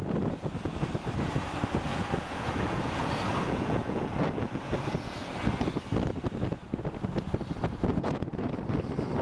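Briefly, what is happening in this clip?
BMW X6 M's twin-turbo V8 driven at speed on a track, its engine note mixed with heavy wind and tyre rush.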